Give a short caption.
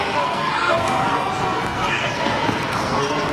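Basketball dribbled on a hardwood gym floor amid steady chatter and shouting from players and spectators, echoing in a large hall. About six brief high-pitched chirps cut through at intervals.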